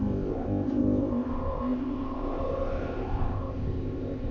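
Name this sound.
race car engine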